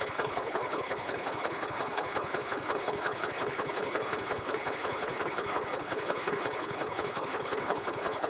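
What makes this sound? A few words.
starter motor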